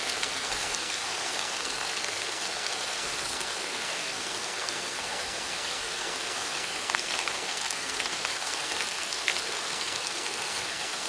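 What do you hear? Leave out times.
Steady noise of running or splashing water, with scattered faint ticks and pops.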